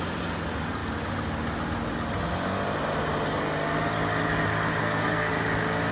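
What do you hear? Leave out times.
Small fishing boat's engine running steadily.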